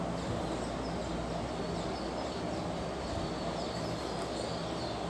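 Steady background noise with a low, even hum.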